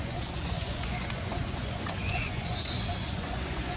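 Steady high-pitched drone of insects, swelling louder twice, over a low rumble.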